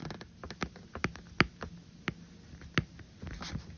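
Stylus tip tapping and clicking on a tablet's glass screen during handwriting: a string of irregular sharp ticks. A faint steady low hum runs beneath.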